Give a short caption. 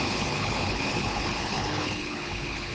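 Chop saw running with a steady motor whine.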